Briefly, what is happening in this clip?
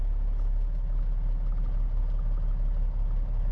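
Peterbilt 379 semi truck's diesel engine running at low speed while the truck is manoeuvred, heard from inside the cab.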